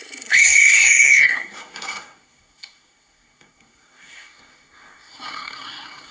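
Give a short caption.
A man snoring loudly.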